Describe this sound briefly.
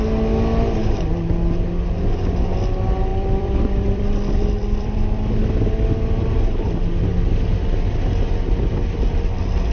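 Mazda MX-5's four-cylinder engine under hard track driving, heard from inside the cabin over loud road and tyre rumble.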